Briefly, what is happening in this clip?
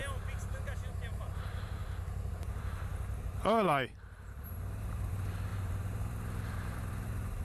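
CF Moto 1000 ATV's V-twin engine running at low throttle as the quad crawls through a deep, narrow gully.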